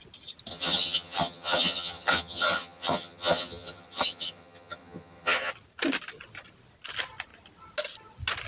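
Steel spoon stirring puffed rice in a stainless steel bowl: the dry rice rustles while the spoon clinks sharply against the bowl. The clinks and rustling are busiest in the first four seconds, then thin out to scattered clinks as the mix is scooped out.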